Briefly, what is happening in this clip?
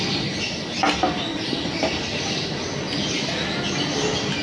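Arashi Helifan AR 228 mini ceiling fan running with a steady whir.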